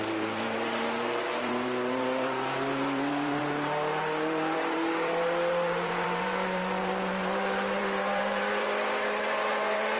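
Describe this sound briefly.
Off-road race buggy's engine under load on a chassis dyno during a power pull.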